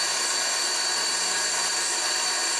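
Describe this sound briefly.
Lisle No. 91000 drill bit grinder running, its wheel grinding the first cutting lip of a dull twist drill as the bit is fed slowly in: a steady high whine and hiss.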